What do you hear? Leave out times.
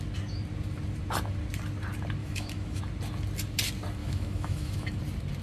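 Puppy eating from a steel bowl: irregular small clicks and crunches of its mouth on the food and the bowl, over a steady low hum.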